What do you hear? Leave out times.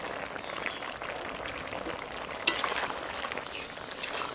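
A vegetable stew simmering with a steady bubbling crackle in a metal kadai as rice paste is stirred in with a ladle.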